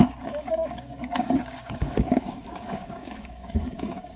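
Irregular light clicks and scratches of live crabs and eels moving against the sides of a plastic bucket, with one sharper knock just after the start.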